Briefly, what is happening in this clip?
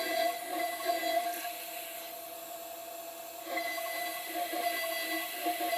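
CNC 6040 router spindle whining steadily while a small end mill cuts aluminium plate.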